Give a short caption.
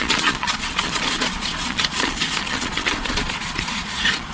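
Gloved hands scrubbing and handling the plastic base of a Thetford RV toilet around its flush valve: irregular scraping and light clicks of plastic.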